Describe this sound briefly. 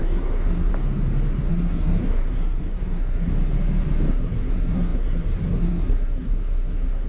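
Hummer H2's V8 engine running steadily as the truck crawls along a dirt trail, with wind buffeting the microphone.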